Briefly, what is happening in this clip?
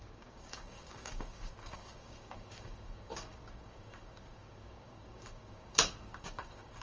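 Trading cards and their packaging being handled: faint scattered rustles and clicks.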